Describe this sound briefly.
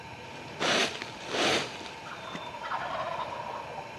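Dry leaves on the forest floor scratched by hand in short strokes, sets of two to four with pauses between, imitating a turkey scratching and feeding.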